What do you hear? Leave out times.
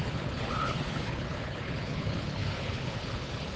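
Steady open-beach noise: small waves breaking and washing up the sand, with a low wind rumble on the microphone.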